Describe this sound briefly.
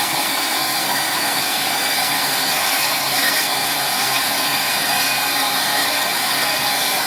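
Dremel rotary tool running steadily with a thin bit cutting away the plastic housing of a chip module: a constant high-speed motor whine with the rasp of the bit on plastic.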